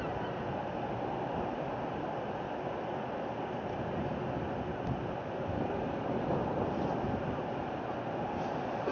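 Steady outdoor ambient noise, low and even, with no distinct events.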